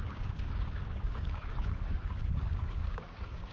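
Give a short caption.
Wind buffeting the microphone in a fluctuating low rumble, with faint water lapping and trickling against the kayak hull.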